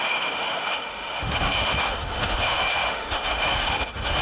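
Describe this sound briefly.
Wine bottling line running: machinery with a steady whine, and glass bottles rattling and clattering through the conveyors and filler.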